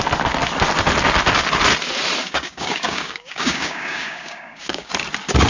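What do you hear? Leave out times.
Plastic bags and wrappers crinkling and rustling under close handling, with many sharp crackles and clicks, broken by a couple of short pauses.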